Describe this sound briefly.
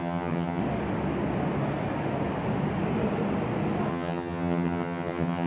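Robotic TIG welding arc burning steadily while the torch welds an electric iron's soleplate: a continuous even hiss with a low hum underneath.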